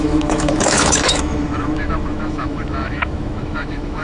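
A short jangling clatter about a second in, followed by faint voices in the background.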